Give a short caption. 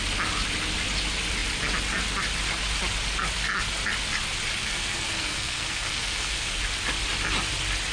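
Ducks quacking now and then over the steady rush of a shallow brook.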